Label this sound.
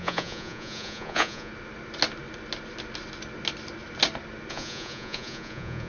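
handling clicks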